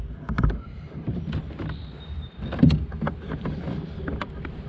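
Irregular clicks, taps and knocks of gear being handled in a fishing kayak, with a louder knock about three seconds in.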